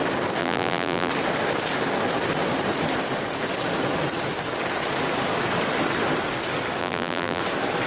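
Steady rain falling from a passing hurricane rain band, hitting the ground and nearby surfaces.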